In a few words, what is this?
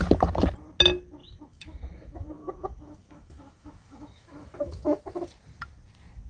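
chicken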